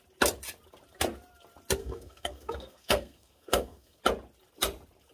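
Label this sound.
machete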